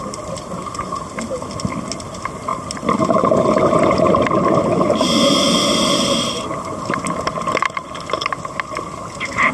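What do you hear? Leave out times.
Scuba diver breathing through a regulator underwater.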